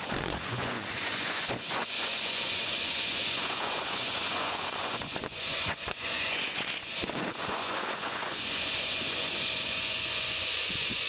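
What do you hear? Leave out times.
Wind rushing hard over the microphone of a camera carried down a fast zipline ride.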